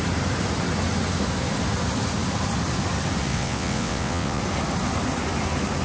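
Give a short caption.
John Deere combine harvesting corn: its engine and threshing machinery run steadily as the corn head takes in the standing stalks.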